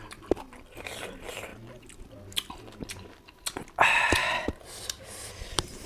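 People chewing raw lemon slices dipped in chili salt: wet chewing and mouth clicks, with a louder breathy burst lasting about half a second about four seconds in.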